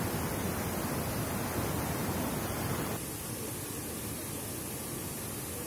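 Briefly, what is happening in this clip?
Rushing muddy floodwater tearing down a landslide channel, a steady dense roar.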